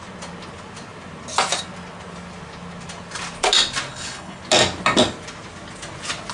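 Metal spoon clinking and scraping against a stainless steel mixing bowl, a few sharp clanks about one and a half, three and a half and four and a half seconds in, the last ones as the bowl is handled and put down.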